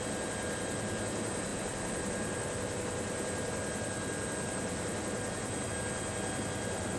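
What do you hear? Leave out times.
Bell 212 helicopter's twin turboshaft engines and main rotor running, heard from inside the cockpit: a steady high turbine whine over dense rotor and engine noise.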